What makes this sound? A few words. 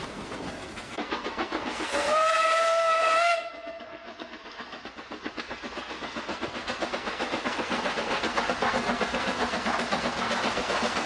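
steam locomotive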